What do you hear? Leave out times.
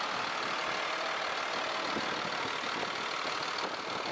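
Caterpillar 3126E inline-six diesel engine of a Ford F750 truck idling steadily.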